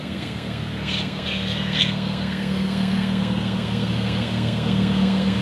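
A steady low mechanical hum, like an engine running, that grows slightly louder, with a few short high chirps between about a half and two seconds in.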